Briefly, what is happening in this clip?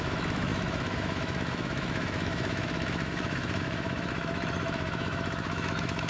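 Single-cylinder diesel engines of two-wheel walking tractors (power tillers) running steadily as they pull trailers loaded with sacks of rice.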